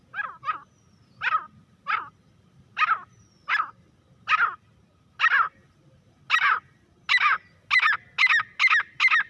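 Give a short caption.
Grey francolin calling.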